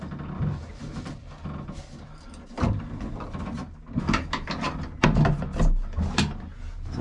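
Irregular clicks, knocks and rattles of hands working fittings in a small wooden boat's locker, with louder knocks near the end as a hatch lid is lifted by its brass flush ring pull.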